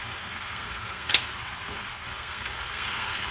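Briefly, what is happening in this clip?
White shimeji mushrooms and garlic sizzling in oil in a frying pan, a steady light hiss.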